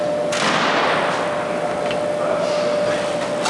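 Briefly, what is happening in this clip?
Squash rally.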